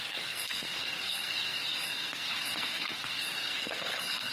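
Steady rain with crickets chirping in an even, pulsing high trill, scattered light taps, and one brief low sound near the end.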